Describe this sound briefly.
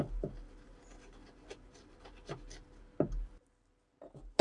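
Close-up handling sounds of refinishing a wooden rifle stock: brush strokes applying finish, with scattered light clicks and taps.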